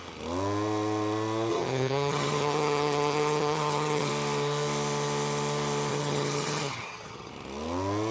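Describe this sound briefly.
Maruyama 23cc two-stroke brush cutter engine running on a test start.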